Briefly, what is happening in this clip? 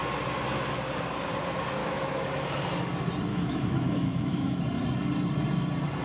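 Caterpillar 330F excavator's diesel engine running steadily under hydraulic load while its grapple tears out a thuja hedge, with wood cracking and splintering throughout.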